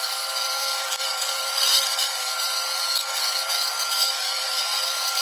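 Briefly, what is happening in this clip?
Drill press cutting holes in sheet steel.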